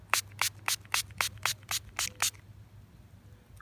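Hand-pump spray bottle squirting water onto a coin held in a wet palm to rinse the dirt off: nine quick squirts, about four a second, stopping about two and a half seconds in.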